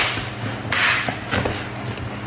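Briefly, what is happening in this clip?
Corrugated cardboard shipping box being torn open along its perforated pull strip and its flaps pushed back by hand: short rips of cardboard with scattered knocks and scrapes.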